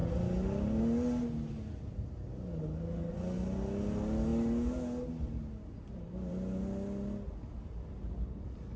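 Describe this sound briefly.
Car engine pulling hard through the gears.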